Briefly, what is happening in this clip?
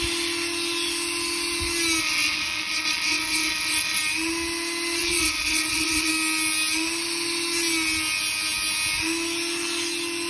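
Handheld rotary tool with a small abrasive wheel grinding rust marks off a straight razor's steel blade.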